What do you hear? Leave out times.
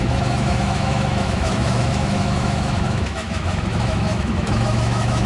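Go-kart engine running steadily under way, with a steady whine above its low note.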